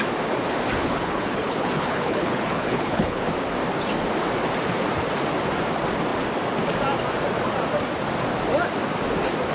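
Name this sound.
rapids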